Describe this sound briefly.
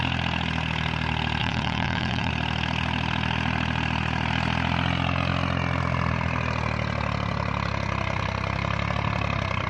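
Massey Ferguson 240's three-cylinder Perkins diesel engine running hard while pulling a heavily loaded trolley over soft ground.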